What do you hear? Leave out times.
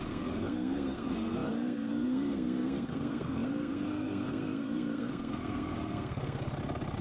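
Enduro motorcycle engine running under constantly changing throttle, its pitch rising and falling over and over.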